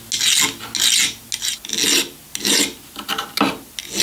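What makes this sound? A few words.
file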